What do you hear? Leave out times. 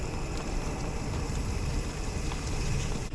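A brief loud rustle as fresh linguine is tipped from its plastic packet into a saucepan of water. A steady hissing, rushing noise from the pan on the gas hob follows while the pasta is stirred in.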